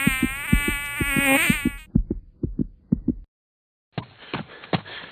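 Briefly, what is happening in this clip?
A fly buzzing.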